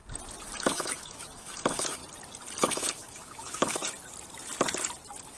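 Homemade hydraulic ram pump running on spring overflow: its waste check valve snaps shut about once a second, each stroke with a spill of water, over a steady trickle.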